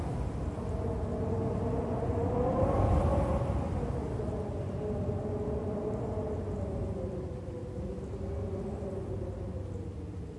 Tienen, Belgique - The wind in a nearly abandoned aircraft base
Recording of the wind in a nearly abandoned aircraft base. There's only a few landings during the Sunday. The other days everything is empty. In fact almost all the buildings are completely trashed. On the plains, there's a lot of wind today. The wind makes its way through a broken door. It's a cold sound, punctuated by slamming door and even a glass pane that breaks on the ground. Ouh ! Dangerous ! One hour recording is available on demand.